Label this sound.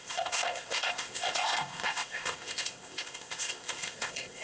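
spoon and pot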